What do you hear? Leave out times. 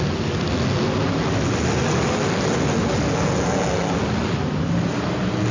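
Several demolition derby cars' engines revving hard and racing at once, their pitch rising and falling as the cars drive at and ram one another.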